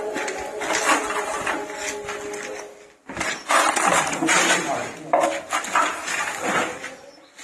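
Metal putty blade scraping wall putty smooth on a plastered wall, in a run of uneven strokes with a brief break about three seconds in.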